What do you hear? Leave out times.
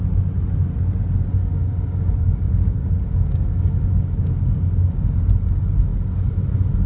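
Steady low drone of a car's engine and road noise heard from inside the cabin while driving.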